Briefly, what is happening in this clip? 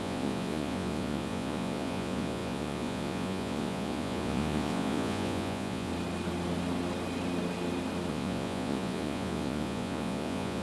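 Cabin drone of a de Havilland Canada DHC-6 Twin Otter in flight on approach: its two turboprop engines and propellers give a steady low hum with a faint high whine over a rush of air.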